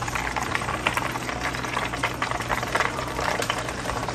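Hot oil in a small saucepan bubbling and crackling steadily while panko-breaded mahi mahi roe is deep-fried, over a steady low hum.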